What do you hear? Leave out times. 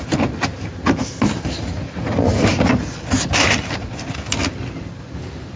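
Cardboard shoebox handled and its lid lifted, with a couple of sharp knocks.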